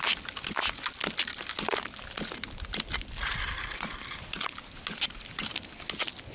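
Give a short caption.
A small hatchet chopping through the thin ice that has frozen over an ice-fishing hole.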